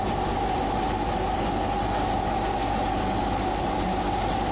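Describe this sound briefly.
Tractor-powered threshing machine running steadily while it threshes canola, a constant whine over a low engine drone.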